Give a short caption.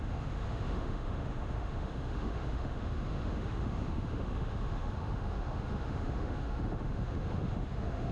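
Moto Guzzi V7 Classic's air-cooled transverse V-twin running under way, its note rising and falling gently with the throttle, under heavy wind noise on the microphone.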